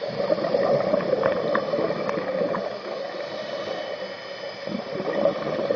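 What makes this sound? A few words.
scuba bubbles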